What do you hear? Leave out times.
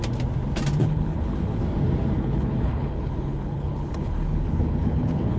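Heavy truck's diesel engine running as the truck pulls away and rolls forward slowly, heard from inside the cab, its note shifting up and down.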